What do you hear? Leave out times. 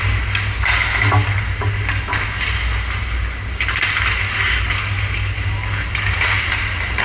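Hockey skates scraping and carving on rink ice, with sharp clacks and knocks from sticks and pucks scattered through.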